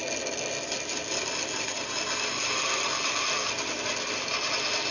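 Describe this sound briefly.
Bandsaw running with its blade cutting through a plywood board, the cutting noise swelling and easing as the board is fed in.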